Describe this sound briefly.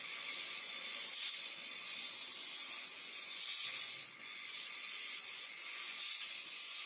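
ACCTEK fiber laser tube-cutting machine cutting 25 mm square steel tube.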